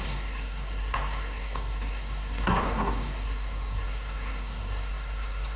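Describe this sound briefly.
Chef's knife dicing raw chicken breast on a plastic chopping board.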